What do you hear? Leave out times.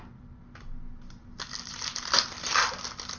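Trading cards and their plastic packaging being handled: a few light clicks.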